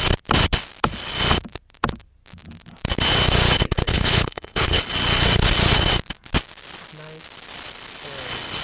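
Loud crackling rubbing and handling noise right on a laptop's built-in microphone, coming in bursts with a few sharp clicks.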